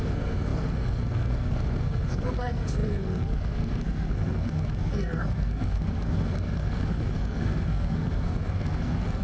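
Car driving on a snowy road, its steady road and engine noise heard from inside the cabin. A couple of short wavering pitched sounds come through, about two and a half and five seconds in.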